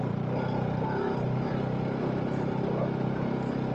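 Motorcycle engine running steadily at low speed over a rough dirt track, a constant low hum with a haze of road noise over it.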